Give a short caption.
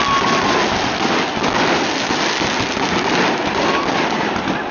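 Dense barrage of fireworks and firecrackers going off continuously: rapid, overlapping bangs and crackles, with a couple of brief whistles.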